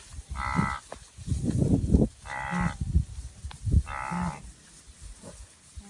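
Blue wildebeest calling: three short, moo-like grunts about a second and a half apart, then a fainter fourth near the end, with an irregular low rumble between them.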